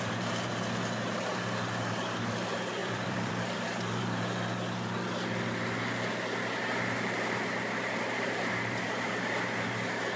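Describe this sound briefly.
Oliver farm tractor engine running steadily while mowing hay with a mower.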